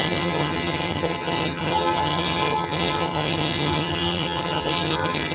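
Busy road traffic with vehicle horns honking; a horn holds one steady note for a few seconds at the start, with shorter toots later on.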